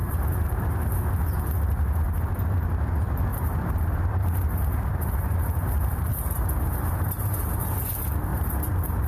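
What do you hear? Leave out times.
Wind buffeting an outdoor microphone: a loud, steady low rumble.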